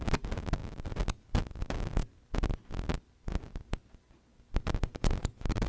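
Crackling pops and thumps with a hum over the church sound system, coming irregularly and easing off briefly a little past the middle: a microphone plug or cable connection being worked.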